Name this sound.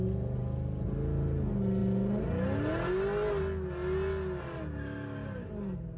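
car engine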